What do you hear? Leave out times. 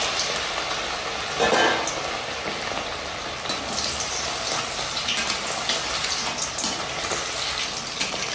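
Batter-coated chicken pieces deep-frying in hot oil in a kadai: a steady crackling sizzle.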